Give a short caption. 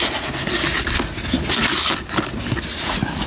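Cardboard mailer box opened by hand: the tuck-in lid is pulled free and folded back, with a few short scrapes and rustles of cardboard.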